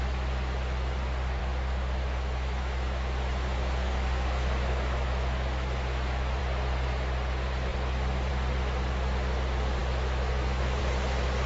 Shihlang Diving Area, Lüdao Township - On the coast
On the coast, Sound of the waves
Zoom H2n MS +XY
Lyudao Township, Taitung County, Taiwan, October 2014